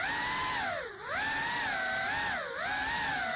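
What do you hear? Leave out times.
FPV drone's brushless motors and propellers whining close to the onboard camera.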